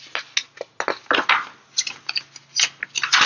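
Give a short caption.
Paper pages of a picture book being handled and turned.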